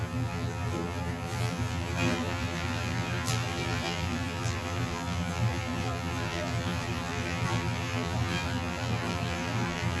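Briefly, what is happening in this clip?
Steady hum and rushing noise of commercial kitchen machinery, with a few faint clicks.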